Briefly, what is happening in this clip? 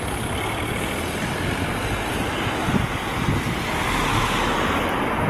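Road traffic.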